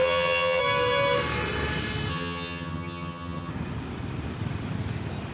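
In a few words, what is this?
vehicle horn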